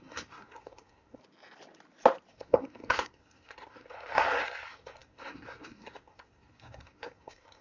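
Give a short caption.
A cardboard trading-card blaster box being handled and torn open by hand: irregular rustling, tearing and crinkling of cardboard and foil packs, with a few sharp taps against the table.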